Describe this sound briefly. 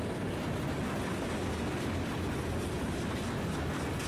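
Freight cars of a mixed freight train (hoppers, tank cars, flatcars) rolling past at speed: a steady, loud rumble of steel wheels on the rails.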